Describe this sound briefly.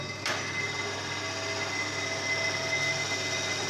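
Collet-type screw grooving machine running steadily with a thin high whine.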